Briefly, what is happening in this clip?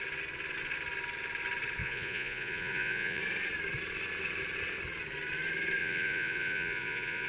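Kubota B7000 mini tractor's small two-cylinder diesel engine running steadily under way.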